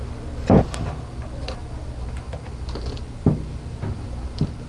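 Handling knocks and clicks from a plastic training arm being worked on a tabletop, with one sharp knock about a second in and a few lighter ones after.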